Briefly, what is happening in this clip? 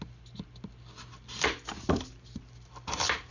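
A kitchen knife cutting raw butternut squash on a cutting board: irregular sharp knocks as the blade goes through the firm flesh and hits the board, with pauses between cuts.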